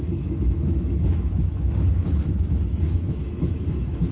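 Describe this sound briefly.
Train in motion: a steady low rumble, with a few faint clicks scattered through it.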